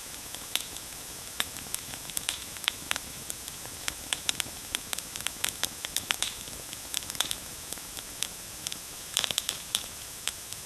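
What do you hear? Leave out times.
Campfire of split kindling crackling and popping as it burns.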